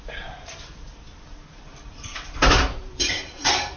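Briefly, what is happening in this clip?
Kitchen handling sounds from a spice bottle and a glass mixing bowl on a tiled counter while paprika is added to seasoned flour.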